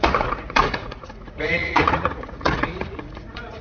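Frontenis rally: a hard rubber ball cracking off strung rackets and the fronton wall, four sharp hits, the first pair about half a second apart and the second pair just over a second later.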